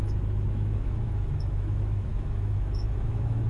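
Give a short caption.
A Western Star truck's diesel engine running at low speed, heard from inside the cab as a steady low drone.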